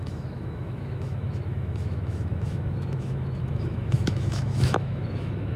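Low, steady rumble of the diesel locomotives of an approaching freight train, slowly growing louder. Two sharp knocks near the end.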